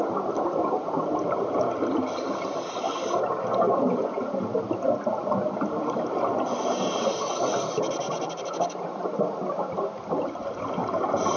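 Scuba diving underwater: breathing through a regulator, with a high hiss about every four to five seconds over a steady crackling, bubbling underwater background.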